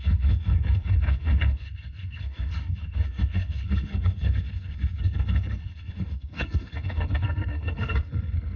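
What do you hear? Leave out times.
Rubbing strokes along a beeswaxed wooden axe handle during burnishing, pressing the wax into the grain and knocking down rough spots.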